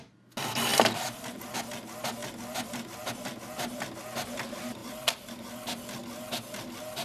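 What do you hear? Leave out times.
Desktop inkjet printer feeding a sheet of brown paper and printing on it: a steady motor hum with ticking from the paper feed and print head.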